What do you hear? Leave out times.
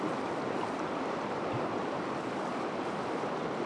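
Whitewater rapids rushing steadily: a continuous, even rush of churning river water with no let-up.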